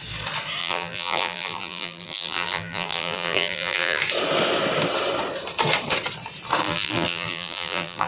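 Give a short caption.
A sheet of lined notebook paper being handled and folded: irregular rustling, with crisp crackles as creases are pressed flat by hand.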